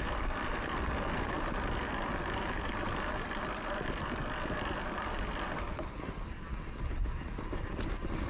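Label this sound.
wind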